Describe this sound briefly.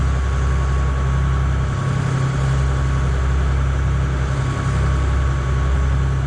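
Fishing boat's engine running steadily with a constant low drone, and a steady rushing hiss over it.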